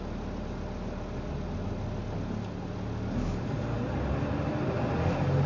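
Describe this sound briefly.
Gillig bus's Cummins L9 diesel engine idling, heard from inside the cabin.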